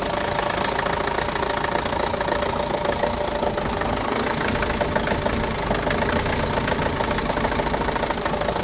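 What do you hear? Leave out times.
Renault Master van's engine running steadily at idle with a misfire, logged as fault code DF065, that four new injectors have not cured.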